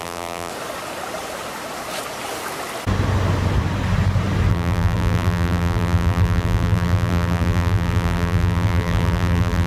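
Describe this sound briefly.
Steady rushing of a shallow stream flowing over gravel and weed.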